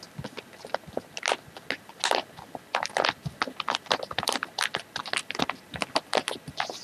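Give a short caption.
Fingertips tapping, scratching and crinkling the pages of an open newspaper: a dense run of small sharp clicks on the newsprint, with a few brief rustles of paper.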